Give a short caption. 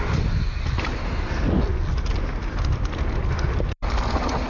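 Wind buffeting the camera microphone at speed, over the continuous clatter of a 2018 Santa Cruz V10 downhill mountain bike rattling over dirt and rocks: tyres on the trail, chain and frame knocking.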